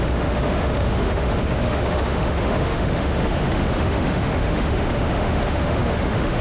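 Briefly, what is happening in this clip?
Steady wind rush and road noise on the microphone of a camera riding on a moving vehicle, heavy in the low end, with a faint steady engine note underneath.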